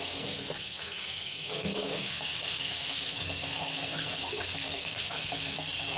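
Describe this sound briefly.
A rice-flour dal puri deep-frying in hot oil in a steel kadhai on medium flame: a steady sizzling and bubbling hiss.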